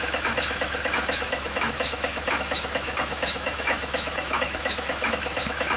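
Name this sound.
Stirling engine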